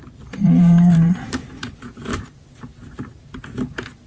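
Light scattered clicks and taps of a Tamiya TT-02 plastic spur gear and gearbox being handled and turned while grease goes on. Just under a second in, a man hums a short 'mm', the loudest sound.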